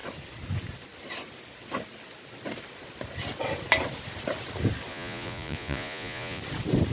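Metal spatula scraping and knocking against a wok as garlic fried rice is stirred, in irregular strokes about a second apart. A low rumble of wind on the microphone comes in near the end.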